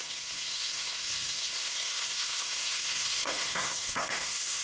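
Onions, green chillies and freshly added chopped tomatoes frying in oil in a pressure cooker: a faint sizzle that grows louder. A few scrapes of a spatula against the pan come a little after three seconds in as the mixture is stirred.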